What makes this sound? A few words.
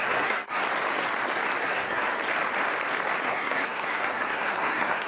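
audience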